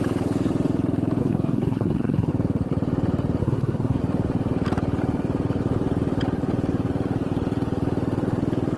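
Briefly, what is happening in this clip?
Motorcycle engine running steadily while riding along a rutted dirt track, with a few faint knocks along the way.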